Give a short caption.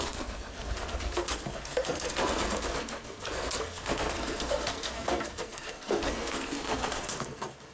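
Saxon fancy pigeons cooing in their loft, the low coos coming in short spells, over a constant rustling noise with scattered clicks.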